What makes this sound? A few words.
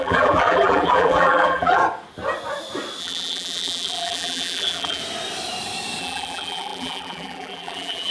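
soundscape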